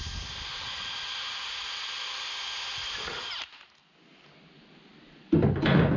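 Cordless drill drilling a pilot hole into aluminium plate: the motor speeds up, runs at a steady whine for about four seconds, then winds down. About five and a half seconds in comes a brief, loud rubbing noise as a hand brushes across the plate.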